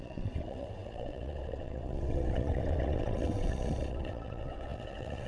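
Underwater sound from a scuba diver's camera: a steady low rumble with three short hissing bursts of exhaled regulator bubbles, the longest about three and a half seconds in.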